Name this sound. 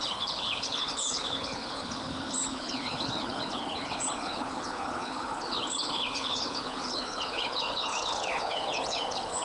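songbirds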